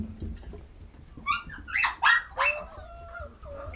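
English Cocker Spaniel puppy yelping and whining: a string of short high-pitched cries starting about one and a half seconds in, the last one sliding down into a thin whine.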